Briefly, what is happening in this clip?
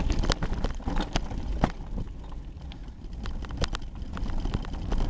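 Hardtail mountain bike clattering down a rocky trail, picked up through a camera taped to the handlebars: a dense, irregular run of knocks and rattles from the bike jolting over rocks, over a steady low rumble of wind and tyre noise.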